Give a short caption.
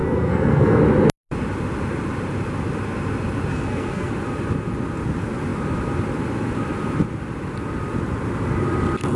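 Jet airliner engines.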